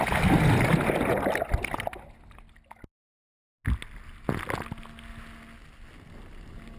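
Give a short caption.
Seawater sloshing and gurgling around a camera dipped at the surface of the surf.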